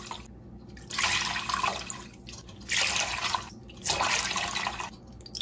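Chicken broth pouring from a cloth jelly bag into a pot of broth: the stream splashes into the liquid in surges about every second and a half, with a thinner dribble in between.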